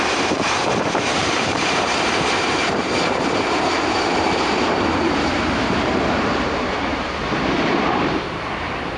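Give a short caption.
A Boeing 757-200's two Pratt & Whitney PW2037 turbofans spooling up to takeoff thrust.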